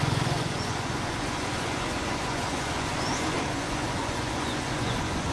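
An engine running steadily with a fast, even pulsing, a deeper hum in the first second easing back to a constant level.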